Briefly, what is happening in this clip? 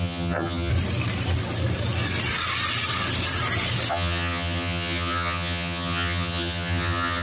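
Diced potatoes and spices sizzling in a non-stick pot as they are stirred with a wooden spoon.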